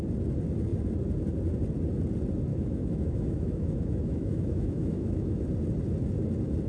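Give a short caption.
Jet airliner cabin noise during the climb just after takeoff: a steady, loud, low rumble of engines and airflow heard through the fuselage.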